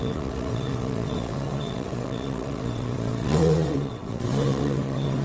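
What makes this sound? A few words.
car engine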